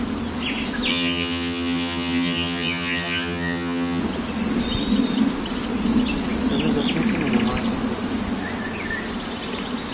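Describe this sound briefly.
Honeybees humming over an open hive full of frames, a steady drone, with birds chirping now and then in the background.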